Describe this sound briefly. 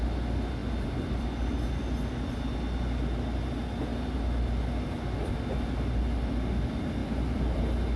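Inside a SEPTA Route 101 trolley, a Kawasaki light rail car, running along the track: a steady low hum under a rumble of wheels on rail.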